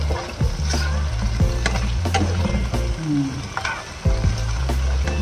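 Asparagus sizzling in oil in a non-stick frying pan while metal tongs stir and turn the spears, with repeated clicks and scrapes of the tongs against the pan.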